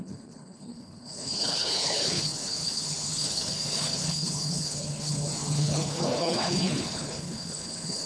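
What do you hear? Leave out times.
FY450 clone quadcopter flying on its Hobby King 2210N 1000 kV motors with APC 9x4.7 props.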